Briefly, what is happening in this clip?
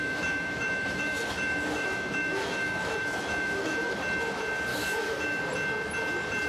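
Canadian Pacific freight train of covered grain hoppers rolling past, with wheels clacking over the rails. An approaching CP GE ES44AC diesel locomotive sounds its air horn.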